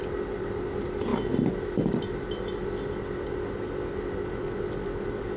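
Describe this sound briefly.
A few metal clinks and knocks as a caliper is picked up from among steel hand tools and set against a motorcycle cylinder head.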